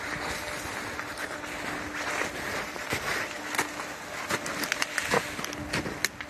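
Footsteps crunching through snow and brush, with twigs and branches brushing and snapping close by; a run of sharp snaps comes in the second half, the loudest shortly before the end.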